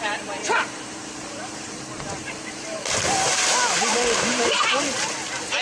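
A Chesapeake Bay Retriever hits the water of a dock-diving pool after leaping off the dock: one sudden loud splash about two and a half seconds in, followed by about a second of splashing water as it fades.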